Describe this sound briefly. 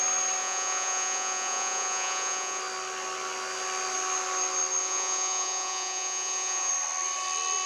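Align T-Rex 500 electric radio-controlled helicopter in low hover and slow flight: a steady high-pitched motor and gear whine over the swish of the rotor blades.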